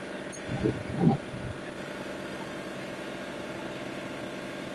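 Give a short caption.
A pneumatic air tool on a shop air hose, worked on the underside of a car on a lift.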